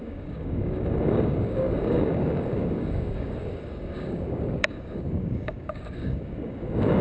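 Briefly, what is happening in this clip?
Wind buffeting the microphone of a handheld action camera during a paraglider flight.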